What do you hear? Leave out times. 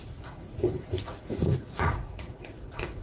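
Soft rustling and small clicks of hand embroidery: net cloth being handled on an embroidery hoop while a needle and thread are pulled through.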